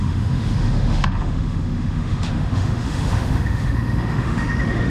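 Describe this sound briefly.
Steady traffic rumble from the road.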